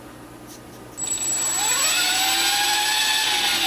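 ESky Belt CPX RC helicopter's electric motor and main rotor spinning up about a second in: a whine that rises in pitch, then holds steady with a rushing hiss from the blades. The stock ESky speed controller only starts the motor once the throttle stick reaches about quarter stick, which is normal for it.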